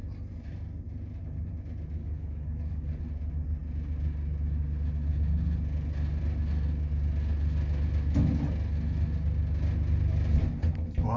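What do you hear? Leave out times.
Otis elevator car travelling upward, heard from inside the cab.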